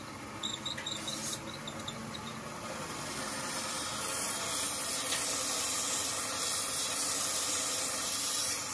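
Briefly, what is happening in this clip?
Motor-driven grinding wheels spinning while steel scissor blades are held against them: a steady hissing rasp of metal being ground over the hum of the running motors.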